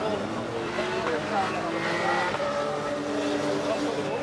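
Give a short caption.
Race car engines running on the circuit, a steady drone that shifts slightly in pitch, with spectators talking over it.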